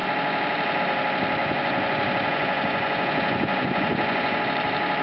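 Skid loader engine idling steadily, with a few faint scrapes of a shovel in a rocky hole about four seconds in.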